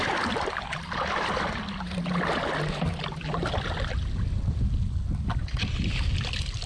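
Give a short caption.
Shallow seawater splashing and sloshing as a person wades and sweeps hand scoop nets through it, with a low wind rumble on the microphone and scattered small knocks.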